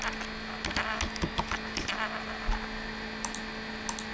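Computer keyboard typing: a scattered run of irregular keystrokes, over a steady low electrical hum.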